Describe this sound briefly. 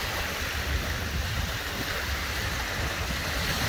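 Lake waves washing onto the shore, swelling and easing, with wind buffeting the microphone.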